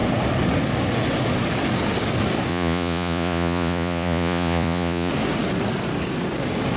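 A pack of dirt go-karts with Harbor Freight Predator 390 single-cylinder four-stroke engines racing past at speed: a steady, loud buzz of many small engines together.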